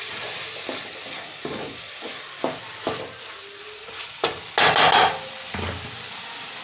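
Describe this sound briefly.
Wooden spatula stirring and scraping minced chicken in a metal pan, with the pan's frying sizzle under it.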